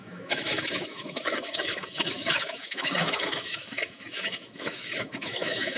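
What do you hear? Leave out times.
Paper rustling as notebook pages are lifted and turned.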